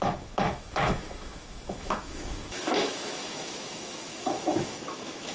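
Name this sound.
drill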